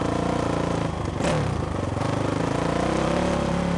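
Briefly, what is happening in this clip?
Dirt bike engine ridden hard, revving up and easing off in steps as it changes gear along a twisting trail. Loud and close.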